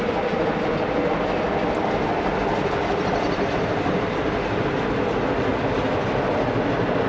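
Steam locomotive 5519 hauling a train along the far side of the valley: a steady running sound from the train heard at a distance, with no break in it.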